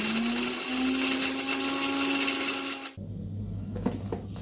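Electric mixer grinder grinding crisp-roasted dried red chillies to a fine powder in its steel jar: a loud whirring rush whose motor hum rises in pitch over the first second as it spins up, then holds steady until it cuts off suddenly a little after three seconds in.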